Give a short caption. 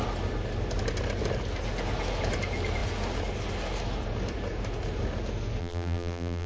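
Car engine running with a steady low hum, heard from inside the cabin.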